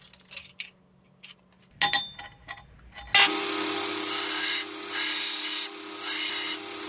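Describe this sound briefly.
Steel parts clank and knock in a workshop.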